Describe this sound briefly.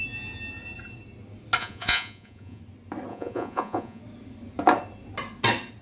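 Kitchen knife scraping and knocking on a plastic cutting board, with plates and a steel bowl clattering on the counter: a run of irregular scrapes and clinks.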